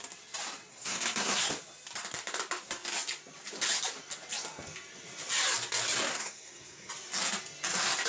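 Packing noises: plastic containers and styrofoam boxes being handled, in repeated bursts of rustling, scraping and clattering.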